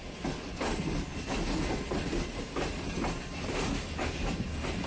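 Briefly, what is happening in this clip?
Wheels of a Pakistan Railways passenger coach clattering over rail joints and points in a station yard: a steady low rumble broken by many irregular sharp clacks.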